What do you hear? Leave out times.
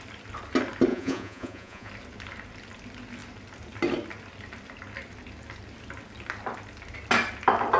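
Whole spices (green cardamom pods, bay leaf, cinnamon and cloves) sizzling in hot oil in a frying pan on very low heat.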